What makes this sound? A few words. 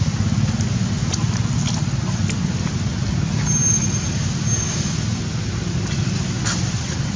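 background noise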